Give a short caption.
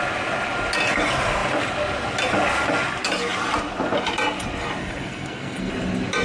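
Marinated mutton and onions sizzling in hot oil in a steel kadai while a flat spatula stirs them.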